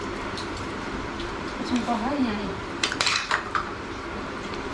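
Dishes and cutlery clinking at a meal table: scattered light clinks, with a quick cluster of clatters about three seconds in.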